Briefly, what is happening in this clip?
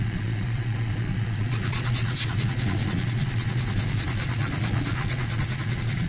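Colored pencil scratching on paper in rapid back-and-forth shading strokes.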